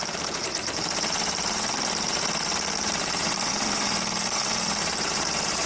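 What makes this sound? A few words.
sewing machine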